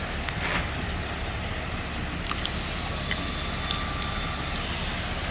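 Small diesel switcher locomotive's engine running with a steady low rumble, with a few sharp clicks.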